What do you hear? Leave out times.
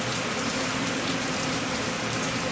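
Steady rain falling, an even hiss of water with many small drop ticks, over a faint steady low hum.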